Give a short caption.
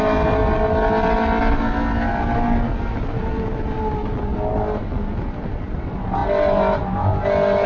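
In-car sound of a small vintage race car's engine under load.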